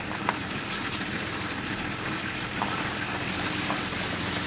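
Engine and road noise of a moving vehicle, a steady hum with a few light knocks and rattles.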